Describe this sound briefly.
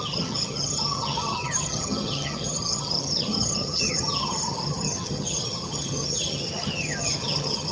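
Outdoor insect and bird ambience.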